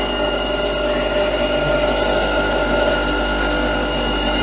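Philips Senseo Up coffee pad machine's pump running on its first use, filling the empty boiler as water runs through: a steady mechanical drone, quite a lot of noise.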